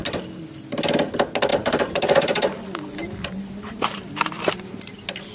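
Metal hand tools clinking and rattling against the brake caliper in quick runs of rapid clicks, then a few single clinks, as a front disc-brake caliper is put back together after a pad change.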